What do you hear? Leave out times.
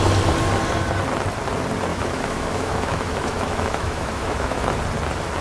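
Steady rain falling on pavement and water, an even hiss.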